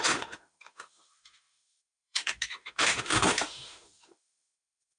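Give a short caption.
Snap-off utility knife slitting the packing tape on a cardboard box.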